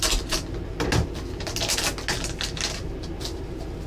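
Foil trading-card pack being opened by hand, the wrapper crinkling and tearing in a run of crackly clicks, with one sharper click about a second in, then quieter handling of the cards.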